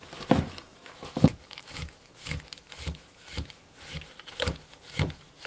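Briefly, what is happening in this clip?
Chef's knife chopping a bar of dark chocolate on a wooden cutting board.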